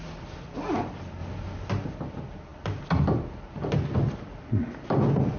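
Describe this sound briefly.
Plastic handling noises: a corrugated plastic drain hose being pushed and routed inside an air-conditioner indoor unit's cabinet.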